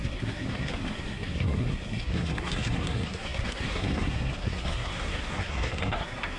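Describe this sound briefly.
Wind buffeting the camera microphone of a mountain bike descending a dirt trail, with the tyres rolling over dirt and the bike rattling over bumps.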